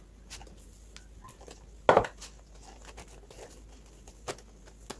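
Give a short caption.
Hands pressing and patting damp juicer pulp mixed with flax and chia seeds onto a non-stick dehydrator sheet: scattered soft taps and crackles.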